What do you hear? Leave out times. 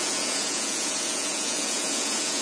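Pressure washer running: the water jet hisses steadily over the even hum of the machine's motor and pump.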